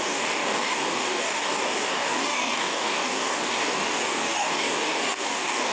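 Steady rush of fast river water churning through rapids past a net barrier, with one brief click near the end.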